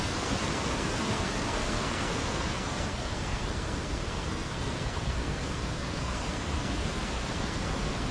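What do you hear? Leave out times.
Waterfall.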